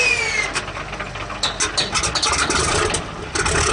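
Antonov An-2's Shvetsov nine-cylinder air-cooled radial engine being started by its inertia starter. A whine falls in pitch as the spun-up flywheel is released, the engine fires unevenly with sharp pops, and at about three and a half seconds in it catches and runs steadily.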